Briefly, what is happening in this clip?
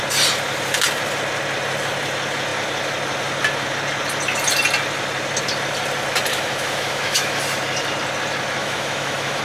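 Steady low hum of a semi truck idling, heard from inside the sleeper cab.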